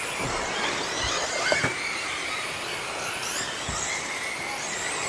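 Electric short-course RC trucks racing on a dirt track: several high-pitched motor whines rise and fall as the trucks pass, over a steady hiss of noise.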